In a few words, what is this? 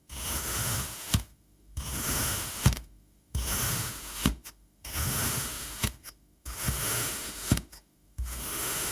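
kinetic sand cutting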